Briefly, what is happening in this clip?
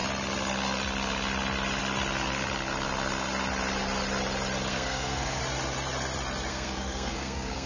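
Tractor's diesel engine running hard and steadily under heavy load, hauling a train of soil-filled trailers. Its drone holds a steady pitch with slight rises and falls.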